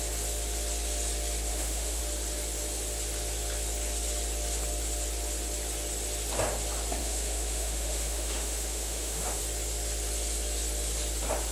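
Theraplate vibrating therapy platform running under a horse with a steady low hum, with a few brief knocks about two-thirds of the way through and near the end.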